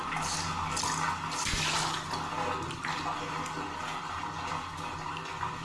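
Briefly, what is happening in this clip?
Water splashing and trickling as hands squeeze and handle filled water balloons in a plastic tub of water.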